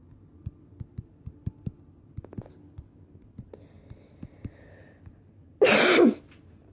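Fingertips tapping keys on a tablet's touchscreen keyboard: a run of light taps, several a second, for about five seconds. Then, a little over five seconds in, a single short, loud cough.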